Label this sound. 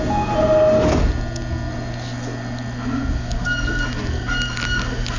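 train door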